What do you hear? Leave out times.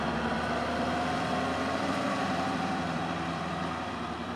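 Kubota L5018 tractor's diesel engine running steadily as it pulls a rotary tiller through paddy soil.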